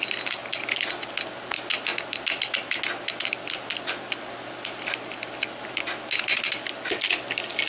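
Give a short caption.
Small clicks and light rattles of a die-cast metal toy tow truck being turned over in the fingers, coming in several short bursts with brief pauses.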